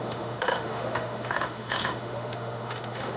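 Steady restaurant hum and hiss, with a few sharp clicks and clinks of metal chopsticks against bowls between about a half and two seconds in.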